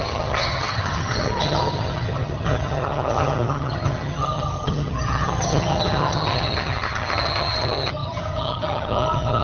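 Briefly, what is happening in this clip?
Indoor basketball game: a ball bouncing on a hardwood gym floor while players and spectators call out, all echoing in a large gymnasium.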